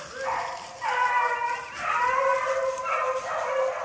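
A pack of beagles baying as they run a rabbit, several hound voices overlapping in a steady chorus. The cry is the sign that the hounds are on the rabbit's track.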